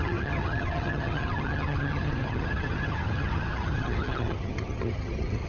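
Emergency vehicle siren in rapid yelp mode, rising and falling about three times a second, over a low rumble of street traffic. The siren cuts off about four and a half seconds in.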